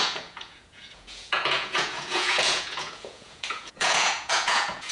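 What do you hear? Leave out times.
Aluminium guide rail, end stops and clamps being handled and set on a plywood panel.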